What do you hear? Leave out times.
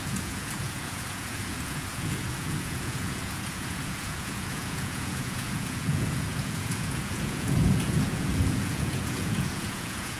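Thunderstorm at night: steady rain falling.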